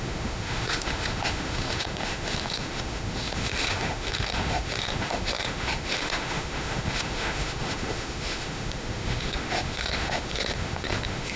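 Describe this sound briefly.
A knife whittling a wooden spoon blank: short, crisp slicing cuts shaving off wood at an irregular pace.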